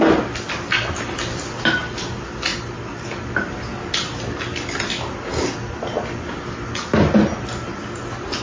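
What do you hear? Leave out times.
Spoons and chopsticks clinking and scraping against bowls, among them a stainless steel mixing bowl, during a meal: a scattered run of sharp clinks, a few ringing on briefly.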